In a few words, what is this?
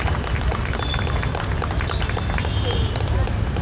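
clapping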